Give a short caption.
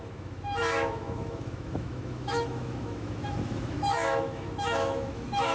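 Approaching diesel freight locomotive sounding its chord air horn in about ten blasts of varying length.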